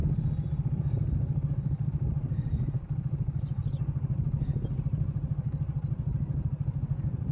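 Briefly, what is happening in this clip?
Motorcycle engine running steadily at low speed, an even low thrum of firing pulses, heard from the moving bike.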